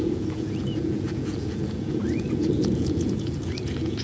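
Mother cat licking her newborn kitten clean: soft wet licking ticks over a steady low rumble, with a few faint, thin rising squeaks.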